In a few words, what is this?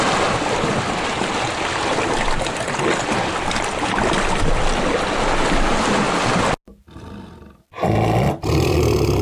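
tiger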